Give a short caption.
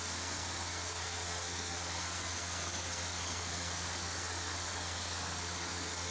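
Compressed-air spray gun spraying a tinted shading coat onto a cherry tabletop: a steady hiss of air and finish, over a constant low machine hum.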